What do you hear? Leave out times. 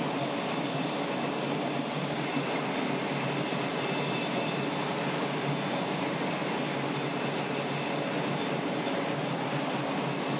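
Jet engines of F/A-18 Super Hornets running on a carrier flight deck.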